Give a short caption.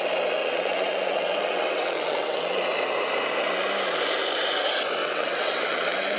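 Radio-controlled 1:14 model trucks working in mud: a steady engine-like hum whose pitch dips and comes back up a couple of times.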